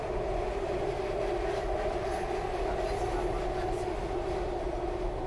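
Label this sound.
train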